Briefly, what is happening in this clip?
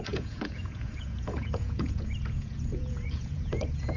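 Fishing kayak on the water: scattered light knocks and clicks of gear against the hull over a steady low wind rumble, with a few faint chirps.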